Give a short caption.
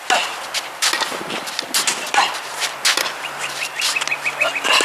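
Tennis rally on a hard court.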